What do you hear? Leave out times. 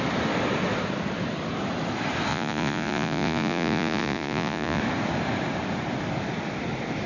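Ocean surf breaking on a sandy shore.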